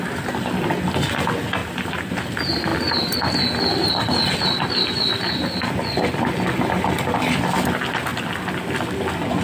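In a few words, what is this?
boiling water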